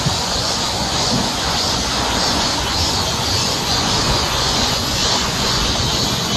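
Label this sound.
insects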